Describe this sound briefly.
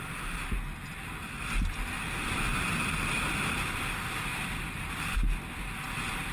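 A Specialized Big Hit downhill mountain bike running fast down a gravel trail, heard from a helmet-mounted camera.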